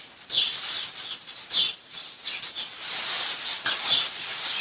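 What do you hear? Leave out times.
A bird chirping.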